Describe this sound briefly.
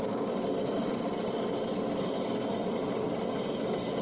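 A benchtop drill press spins a stack of glued wooden discs while a rasp is held against them to true the homemade spindle: a steady rasping scrape over the motor's hum.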